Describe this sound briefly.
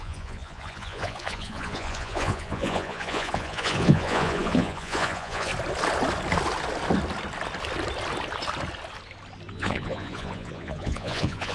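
Kayak paddle strokes dipping and splashing in the water, with water rushing along the hull, in irregular bursts.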